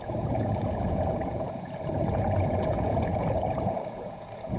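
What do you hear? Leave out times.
Underwater breathing through diving gear.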